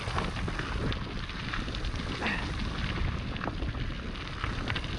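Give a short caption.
Wind buffeting the microphone on a fast mountain-bike descent, mixed with the rattle and crunch of the bike over rocks and gravel.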